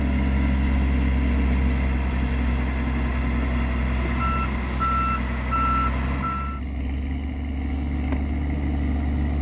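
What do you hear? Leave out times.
Diesel engine of a tracked snow groomer running steadily as it works the snow.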